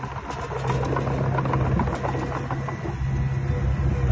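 Diesel engine of heavy construction equipment running steadily, with a clatter of sharp metallic clicks over it, getting louder near the end.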